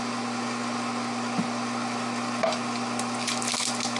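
Microwave oven running with a steady hum while it heats. A single sharp knock about halfway through and a few short rustles near the end.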